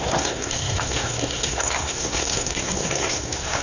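Close-up chewing and wet mouth sounds of eating rice and curry by hand, with scattered soft clicks and smacks over a steady high hiss.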